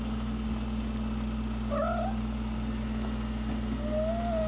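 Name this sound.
cat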